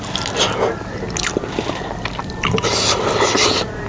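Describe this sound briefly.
Close-miked eating of biryani rice and curried chicken by hand: steady wet chewing with many sharp, irregular mouth clicks.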